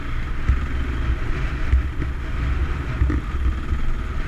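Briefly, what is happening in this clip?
KTM enduro dirt bike engine running steadily as the bike rides along a rough, puddled lane, heard from a camera mounted on the rider.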